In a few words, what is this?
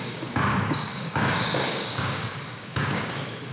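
basketball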